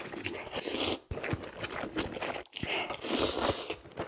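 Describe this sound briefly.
A man eating ramen close to the microphone: several long, loud slurps of noodles, with wet chewing and crunching in between.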